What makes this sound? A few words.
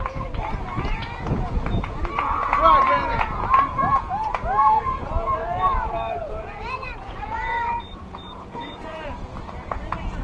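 crowd voices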